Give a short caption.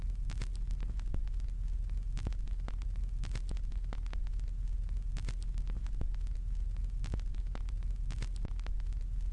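Steady crackling static over a low hum, with irregular sharp clicks and pops.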